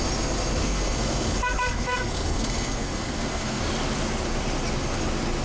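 Steady engine and road rumble heard inside a minivan's cabin. About one and a half seconds in, a car horn gives three quick short toots.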